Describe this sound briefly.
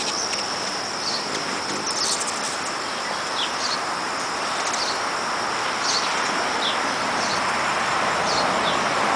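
Steady, unbroken high-pitched trill of insects such as crickets, with scattered short, high chirps over it and a soft background hiss.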